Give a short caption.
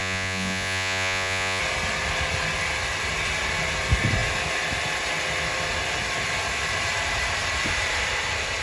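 Powered wood saw machinery running steadily, a loud whirring noise with a motor hum, broken by a couple of short knocks.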